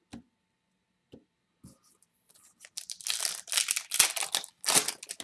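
A trading-card pack's shiny foil wrapper being torn open and crinkled by hand for about three seconds, after a few soft clicks of cards being handled.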